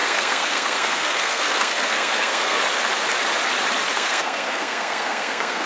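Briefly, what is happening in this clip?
Rocky mountain river rushing over boulders.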